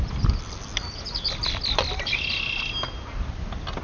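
Small birds chirping, a quick run of high chirps and a held high note from about one to three seconds in, after a brief low rumble of handling or water at the start.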